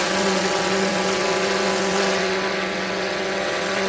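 A steady machine drone, several even tones under a hiss, holding constant and easing off slightly near the end.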